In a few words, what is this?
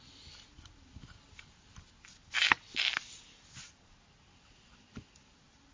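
wood carving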